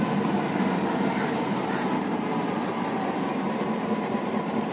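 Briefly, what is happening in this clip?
EMD G12-type diesel locomotive (Sri Lankan Class M2c) running with a steady low drone that fades slowly.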